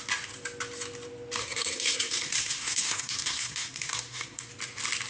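Foil Pokémon card booster packs crinkling as they are handled, in a run of irregular crackles.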